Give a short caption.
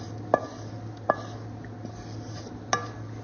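A metal spoon scrapes and knocks against a metal frying pan as cooked masala is scraped out into a pressure cooker. It gives a dozen or so irregular clinks, some briefly ringing, over a steady low hum.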